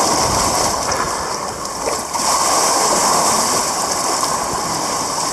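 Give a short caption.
Sea water lapping and sloshing close to the microphone, a steady wash of small waves against the rocks and the camera at the water's surface.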